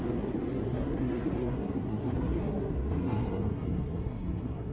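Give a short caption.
Bombardier R142 subway train pulling out of the station and gathering speed.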